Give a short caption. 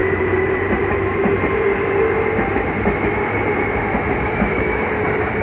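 Seibu New 2000 series electric commuter train pulling out and accelerating.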